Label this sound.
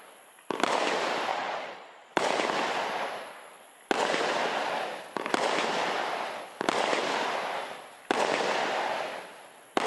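firework cake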